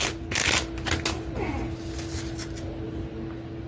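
Panini Prizm basketball cards being slid through the hands: a few quick rustles in the first second or so, then only a faint steady hum.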